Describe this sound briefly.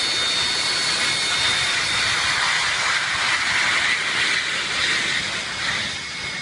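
Jet airliner's engines running: a steady loud noise with a high turbine whine held at several fixed pitches.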